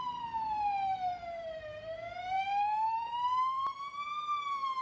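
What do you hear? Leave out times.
Fire engine siren: a slow wail rising and falling.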